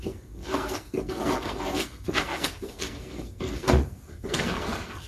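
Irregular knocks, scrapes and rustles of feed containers and a scoop being handled while horse feed is mixed, with a louder thump about three and a half seconds in.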